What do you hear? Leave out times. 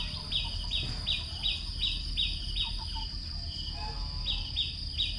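Outdoor insect chorus.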